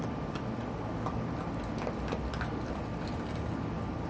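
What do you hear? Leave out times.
Raccoon kits eating dry kibble from a plate: irregular small crunches and clicks as the pieces are chewed and pawed against the plate, over a steady low hum.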